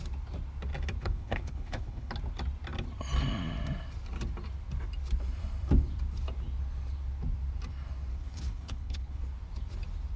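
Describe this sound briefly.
Scattered small clicks and scrapes of metal parts as a brake light switch is worked onto the brake pedal arm under the dash, over a steady low rumble.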